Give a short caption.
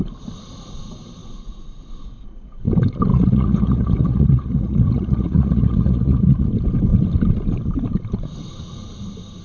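Scuba diver breathing through a regulator underwater.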